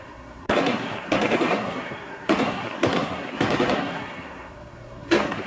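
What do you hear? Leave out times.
Gunfire: about twenty sharp shots in quick, irregular groups of two to four, each dying away in an echoing tail.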